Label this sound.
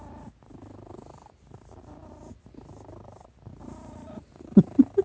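cat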